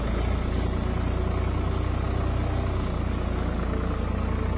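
Swaraj farm tractor's diesel engine running steadily at low revs, heard close up.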